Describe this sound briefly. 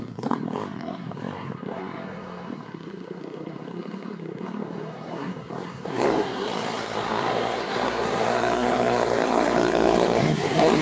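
Honda dirt bike engine.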